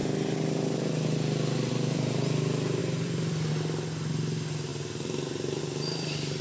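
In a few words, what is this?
engine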